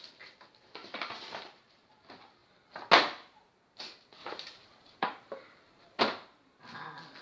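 Rustling of shopping packaging handled by hand, broken by a few sharp snaps, the loudest about two and a half seconds in and another about five and a half seconds in.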